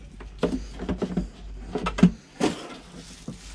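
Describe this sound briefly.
Hand oil-extraction pump sucking the engine oil out of a Bukh DV10 marine diesel's sump through a hose, with irregular clicks and knocks from the pump and hose.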